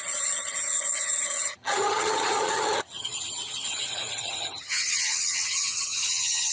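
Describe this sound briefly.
Metal lathe running in a string of short, abruptly cut clips: steady motor tones and cutting noise as a brass rod is turned, ending with a twist drill boring into the spinning rod.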